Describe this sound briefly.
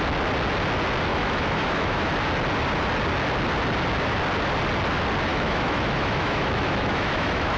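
Yak 54 RC model plane's gasoline engine and propeller running steadily in flight, heard from a camera on the tail as a constant, even rush of engine and wind noise over the microphone.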